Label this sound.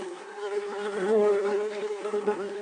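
bee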